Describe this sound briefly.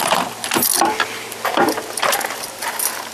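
A bunch of keys jangling and clinking as it is handled, with a string of irregular small clicks and knocks.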